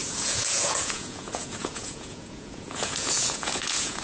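Plastic wrapping on a vinyl record sleeve crinkling and tearing as it is opened and pulled off, in short rustles and clicks with a quieter pause about halfway through.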